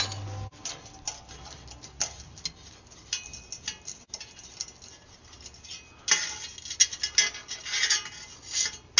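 Flathead screwdriver working the slotted steel screws out of a rusty bicycle fender: the metal blade clicks and scrapes in the screw slots. A louder run of rasping scrapes comes a little past halfway.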